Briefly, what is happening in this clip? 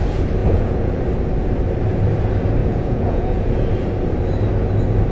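Taiwan Railway EMU800 electric multiple unit running at speed, heard from inside the carriage as a steady low rumble of wheels on rail.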